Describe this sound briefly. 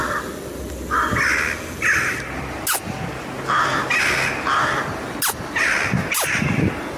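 Crows cawing repeatedly in short series, with scattered sharp clicks.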